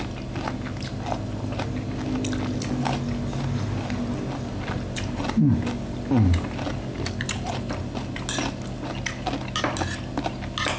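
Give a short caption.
Close-up eating sounds: crunchy bites and chewing of raw vegetables and fried chicken, with spoons clinking against plates.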